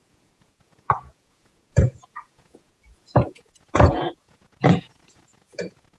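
A series of six or so short knocks and clatters, roughly one a second, starting about a second in, with one slightly longer rustling clatter near the middle: handling noise at a painting table.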